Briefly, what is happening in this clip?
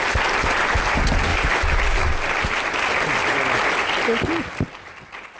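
Audience applauding in a lecture hall.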